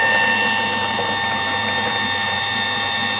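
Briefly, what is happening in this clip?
An MD-50 dispensing machine's magnetic-coupling gear pump and motor run with a steady whine while pumping liquid soap into a bottle.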